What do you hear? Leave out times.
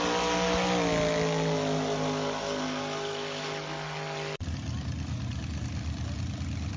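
Drag cars' engines at full throttle, the note climbing steeply in pitch as each car accelerates away, heard in several short clips one after another.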